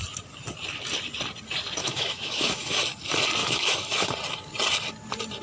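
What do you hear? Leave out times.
A stick scraping and knocking against the concrete and brick sides of a narrow drain and rustling the leaves in it, as irregular clicks and scratches.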